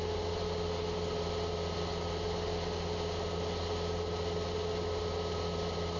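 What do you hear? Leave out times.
Motorboat engine running steadily at low speed, just above idle.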